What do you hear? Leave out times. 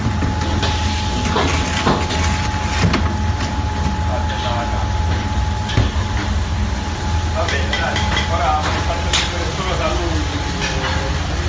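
Commercial kitchen noise: a steady low hum with a thin constant tone over it, scattered clatter and knocks of pans and utensils, and indistinct voices in the background.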